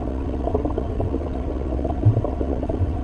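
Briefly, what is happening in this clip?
Underwater ambience picked up by a camera in a waterproof housing.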